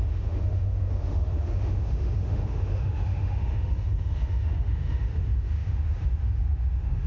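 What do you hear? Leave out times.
Steady deep rumble heard from inside an open-sided Studio Tour tram.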